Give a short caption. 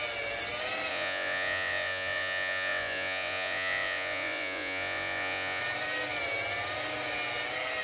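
Electric rotary polisher with a foam pad running at low speed on a plastic headlight lens during the compound-polishing stage, a steady motor whine that wavers slightly in pitch.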